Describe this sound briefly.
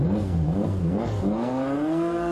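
Motorcycle engine revved: several quick blips of the throttle.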